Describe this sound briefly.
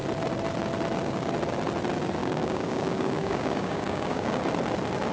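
Sport motorcycle's engine running at high revs under steady throttle, its pitch climbing slowly as the bike drives through a long corner. A rush of wind noise runs under it.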